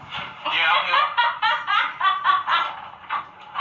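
People laughing hard, a long run of quick, rhythmic laughter pulses.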